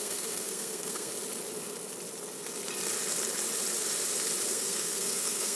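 Oil and pan juices sizzling steadily in a frying pan over the flame after the veal cutlets have been lifted out, easing off a little about one and a half to two and a half seconds in.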